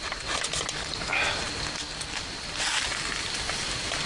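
A folding knife sawing through a baguette's crust, with short crunchy rustles of the crust and a few sharp ticks.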